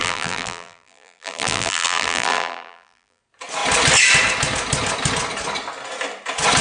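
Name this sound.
small engine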